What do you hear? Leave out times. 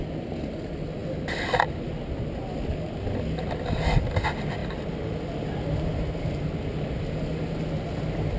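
Inline skate wheels rolling over a paved sidewalk: a steady low rumble.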